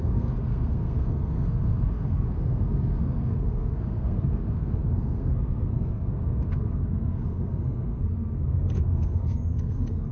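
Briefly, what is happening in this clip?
Road and wind noise inside a 2022 Honda Insight's cabin as it drives with the sunroof open: a steady low rumble.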